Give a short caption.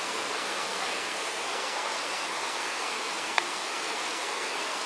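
Steady rush of flowing water from a jungle stream and its cascades, a constant hiss with no breaks.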